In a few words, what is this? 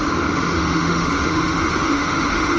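ambience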